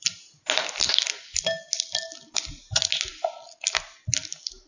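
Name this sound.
spatula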